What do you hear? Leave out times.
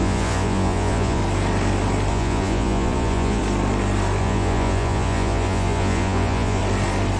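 Electric bench grinder running steadily with a low motor hum, its buffing wheel spinning while a small brass piece is held against it for polishing.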